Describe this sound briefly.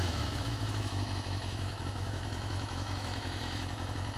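Motorcycle engine dropping in pitch as the bike slows.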